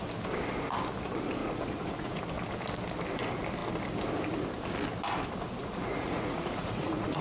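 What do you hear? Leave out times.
Tomato sauce simmering faintly on low in a stainless steel pan.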